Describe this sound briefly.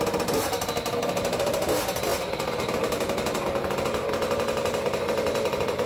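The 50cc two-stroke engine of a mini trail bike running, a rapid, even buzz.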